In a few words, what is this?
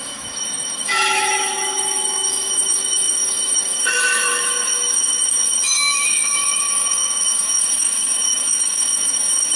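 chimes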